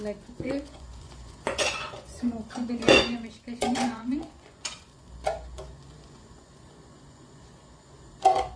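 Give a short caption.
Metal kitchen utensils clinking and knocking against a cooking pot.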